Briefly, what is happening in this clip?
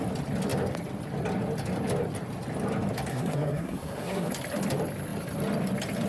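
New Holland 575 small square baler running empty off a tractor's PTO.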